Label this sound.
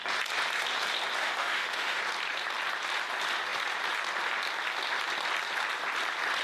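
audience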